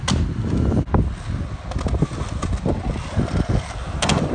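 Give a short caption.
Skateboard wheels rolling over smooth concrete, broken by several sharp clacks of the board hitting the ground.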